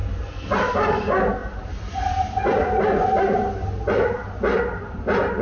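Recorded dog barking played back in a museum display: a run of barks starting about half a second in, with a longer drawn-out sound in the middle, over a steady low rumble.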